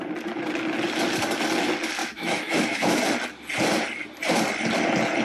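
Countertop blender running, grinding frozen pineapple chunks with pineapple sherbet and juice; a loud, rough, uneven whir that dips briefly twice in the second half.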